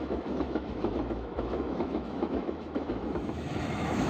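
Railway wheels clacking over rail joints as a train rolls past, the clickety-clack of jointed, unwelded rail. Near the end it gives way to a smoother running noise of a train on welded rail.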